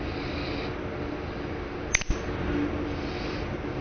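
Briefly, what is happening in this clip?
Steel drill-chuck parts handled as the jaws are fitted into the chuck shell.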